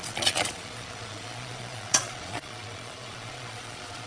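Metal spoon clinking against a stainless steel cooking pot as chicken masala is spooned onto rice: a few quick clinks about half a second in and one sharp knock a little after two seconds. A steady low hum runs underneath.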